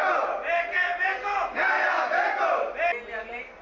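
A crowd chanting a protest slogan in unison, the same short phrase shouted over and over. The chant breaks off about three seconds in and the voices trail away.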